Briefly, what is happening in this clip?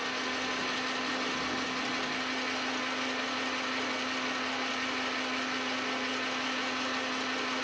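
An old metal lathe running steadily, with a constant motor and gear whine over a dense mechanical hiss.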